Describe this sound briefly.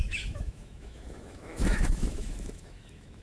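A flock of rose-ringed parakeets and house crows: flurries of flapping wings as birds flutter up and settle.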